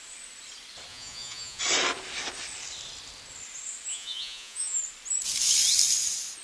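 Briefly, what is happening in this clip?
Dry sand and cement scooped with a small spoon and tipped into a miniature mixer drum, a short rustle several times over.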